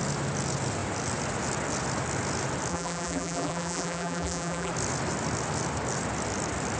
Bonneval-sur-Arc, France - Torrent in the Alps
Mountain Alps summe locusts and air and torrent Arc.
by F Fayard - PostProdChahut
Tascam DR44
Auvergne-Rhône-Alpes, France métropolitaine, France